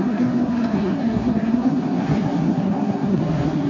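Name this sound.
race car engine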